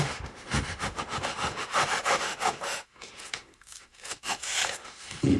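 A knife blade cutting and scraping along the sealed cardboard of a trading-card blister box, in short irregular strokes with a brief lull a little past halfway. A soft knock near the end.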